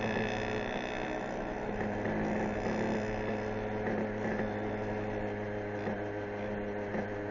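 Fantic Motor Issimo 50 cc two-stroke moped engine running steadily under load while climbing. A higher whine fades out about a second in.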